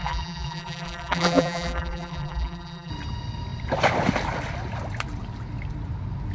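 Water splashing twice as monkeys move through shallow muddy water, over a steady low rumble. A faint steady high-pitched whine fades out about halfway through.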